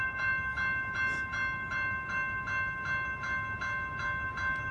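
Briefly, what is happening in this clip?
Railroad crossing warning bell ringing in rapid, even strokes, the signal that the crossing is active for an approaching train.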